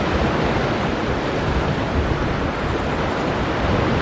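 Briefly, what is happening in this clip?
Boeing 777-300 airliner's jet engines during the landing rollout on the runway: a steady, even rushing noise, mixed with wind on the microphone.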